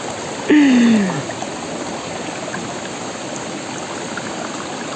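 Shallow rocky stream flowing steadily. About a second in, a short vocal sound from a person, falling in pitch.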